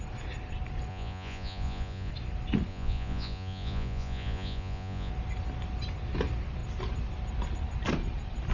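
Footsteps of a person walking from a wooden boardwalk onto sand, a few irregular scuffs and clicks over a low, steady outdoor rumble.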